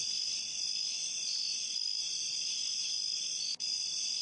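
Crickets chirping in a steady, high-pitched chorus, a night ambience broken by one very short gap near the end.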